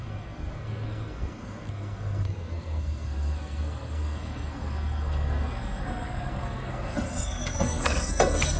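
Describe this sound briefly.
Front-loader garbage truck with a Curotto-Can automated arm: the diesel engine runs steadily, air brakes hiss.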